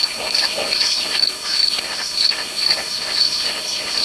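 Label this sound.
cricket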